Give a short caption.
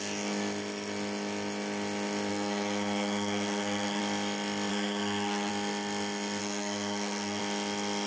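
A homemade two-insert carbide end mill cutting a shoulder in cold-rolled steel on an old mill-drill. The cut is a loud, steady, ringing run with a faint regular pulsing.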